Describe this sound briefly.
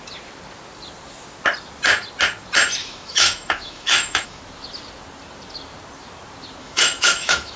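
A series of sharp clicks and taps from a knife being handled against a piece of leather: about eight in quick succession, a pause.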